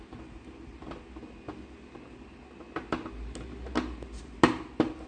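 Screwdriver clicking and scraping on the metal body of a dental solenoid valve as the piston-cover screws are undone: a few light ticks, then a cluster of sharper clicks in the second half, the loudest about four and a half seconds in.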